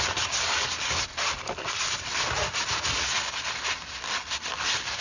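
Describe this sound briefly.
Blue paper shop towel in a gloved hand wiping and rubbing around an oil filter housing cap: a steady run of short, scratchy rustling strokes.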